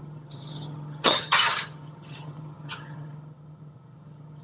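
Two sharp clanks from aluminum trim stock being worked in a sheet-metal siding brake a little over a second in, then a lighter click near the middle, over a steady low hum.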